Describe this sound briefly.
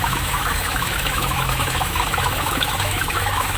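Water falling from a spout and trickling steadily into a small planted pond.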